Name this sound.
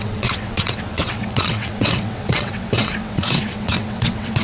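pick mattock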